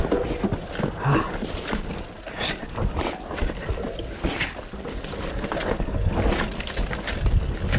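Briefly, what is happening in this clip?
GT Sanction enduro mountain bike descending a rough, rocky trail: tyres, chain and frame clattering over the ground in many irregular knocks and rattles over a rough rumble.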